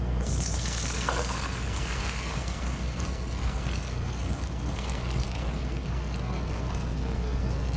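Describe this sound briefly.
Hot water poured from a stainless steel pot into a stainless steel mixing bowl.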